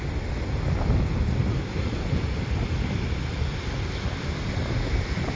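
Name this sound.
ocean waves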